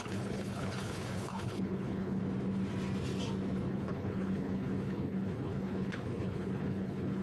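Steady mechanical hum and rush of a restaurant kitchen's machinery, with a high sizzle of gravy in the pan that stops about one and a half seconds in and a few light clinks of utensils.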